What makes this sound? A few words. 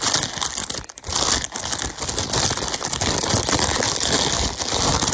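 plastic packaging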